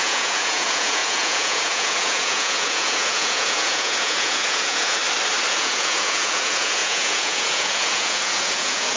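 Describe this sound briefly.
Waterfall pouring over a rock ledge into a pool, a loud, steady rush of falling water.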